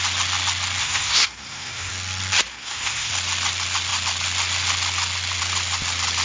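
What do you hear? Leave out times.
Small DC electric motor running a homemade two-speed plastic-gear transmission, a steady hum with a dense whirring gear rattle.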